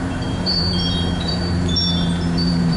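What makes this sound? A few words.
wind chime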